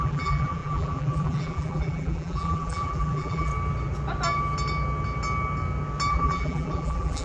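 Wind chime ringing, its tubes struck every second or so with light clicks and held in a steady ring, over a steady low rumble.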